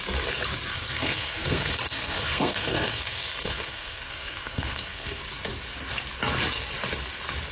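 Onion, boiled potato and roasted peanuts sizzling in oil in a stainless steel frying pan, stirred with a wooden spatula that scrapes and knocks against the pan now and then.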